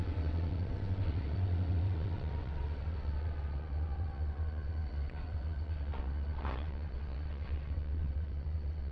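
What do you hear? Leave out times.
Two diesel-electric yard locomotives shoving a cut of freight cars.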